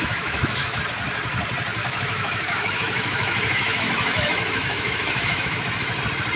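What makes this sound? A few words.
motorcycle engine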